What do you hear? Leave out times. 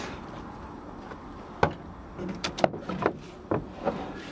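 A heavy 12-volt battery being slid and shifted into place on a wooden board in a tractor's battery compartment.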